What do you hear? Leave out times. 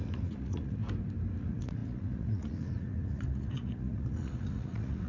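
Light clicks and scrapes of a Mercedes W115 manual-transmission shifter's metal and plastic parts being handled and taken apart by hand.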